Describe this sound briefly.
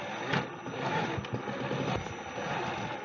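RC4WD Gelande II Defender 90 scale RC truck crawling over rocks and dirt: its motor and gears running and its tyres scraping and crunching, heard from a camera mounted on the truck.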